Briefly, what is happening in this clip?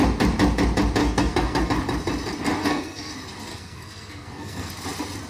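Liebherr 954 excavator's diesel engine running with a steady low hum, while its hydraulic breaker hammers in three loud bursts of rapid blows.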